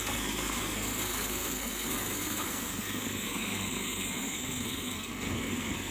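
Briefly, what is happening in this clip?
Multi-crop thresher running under load: a loud, steady mechanical drone with a constant low hum that swells and eases now and then as crop plants are fed in.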